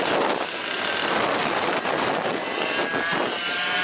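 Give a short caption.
Moped engines running on the road, with wind noise.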